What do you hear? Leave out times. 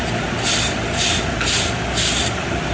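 A bristle hair brush stroked repeatedly over short, close-cropped wave hair.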